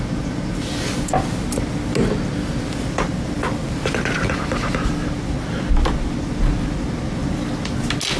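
Scattered light clicks and taps of paintbrushes and small objects being handled and set down on a desk cutting mat, irregular, with a sharper knock near the end, over a faint steady hum.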